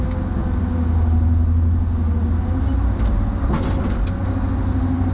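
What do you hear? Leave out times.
Kobelco excavator heard from inside its cab: the diesel engine running under load with a steady hydraulic whine that shifts slightly in pitch as the boom and bucket work. A few clanks are heard.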